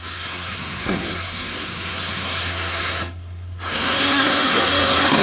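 Power drill driving a tek screw up through the van's steel floor into a pine floor batten, running in two stretches with a short pause about three and a half seconds in; the second stretch is louder and peaks near the end.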